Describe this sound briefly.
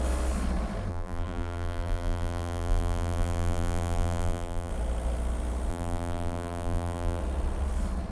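Škoda Octavia II's 1.9 TDI four-cylinder turbodiesel, heard from outside the car.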